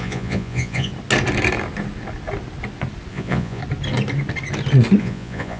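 Hand-cranked driftwood automaton working: faint, irregular small clicks and light rattling from its wire crank and shaft of eccentric cams as the figures move, with a slightly louder rattle about one and a half seconds in.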